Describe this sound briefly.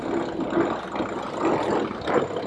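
Wind and rushing sea water around a sailing catamaran under way, a steady hiss.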